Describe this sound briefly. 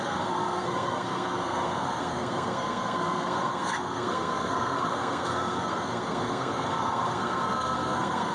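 Steady background hum and hiss of running machinery.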